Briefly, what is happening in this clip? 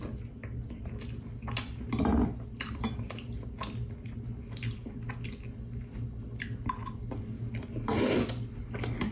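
A person chewing food close to the microphone, with lip smacks and small clicks of metal chopsticks against the bowl and pan.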